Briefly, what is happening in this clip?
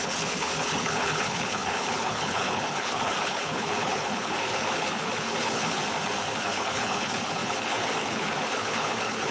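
Old two-stroke outboard motor running steadily while being fogged: fogging oil is sprayed into it and its fuel line is unhooked, so it is burning the last fuel in the carburetor.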